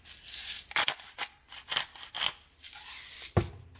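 Salt shaker and pepper grinder being worked over raw chicken breasts: a run of short, sharp rasping strokes and clicks, then a single dull thump about three and a half seconds in.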